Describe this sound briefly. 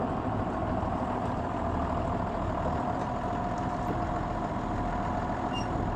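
Tractor-driven Gehl grinder-mixer running steadily, its hammer mill grinding ear corn over the tractor engine's hum.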